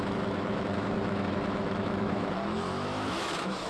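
BMW sedan's engine held at steady revs, then revved up. There is a brief rush of noise a little over three seconds in, and then the revs fall away.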